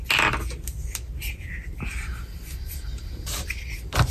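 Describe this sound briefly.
Paper and craft materials handled on a tabletop: a few sharp taps and knocks.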